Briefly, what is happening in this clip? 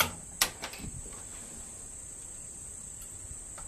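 Three sharp shots from a scoped .22 rimfire bolt-action target rifle, with softer metallic clicks between them as the bolt is worked and a new round is loaded. A steady high chirring of insects runs underneath.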